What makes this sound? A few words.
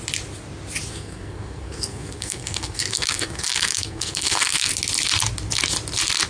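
plastic bag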